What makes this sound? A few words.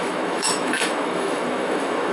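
spoon and bowl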